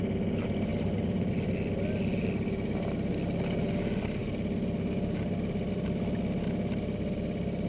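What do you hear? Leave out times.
Boat engine running steadily at an even speed.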